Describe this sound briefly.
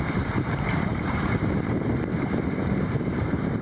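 Rushing whitewater of a river rapid around an inflatable raft: a steady, even rush of water, mixed with wind buffeting the microphone.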